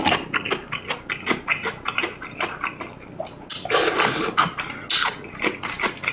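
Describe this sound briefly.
Chewing and biting of crispy fried chicken in a spicy chilli sauce, with many sharp crunches from the coating.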